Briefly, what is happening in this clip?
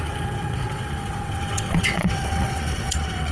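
Steady wind rumble on the microphone with a faint high whine slowly falling in pitch.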